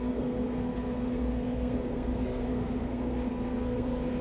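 Steady machine hum: a low rumble with a constant mid-pitched tone, running evenly without change.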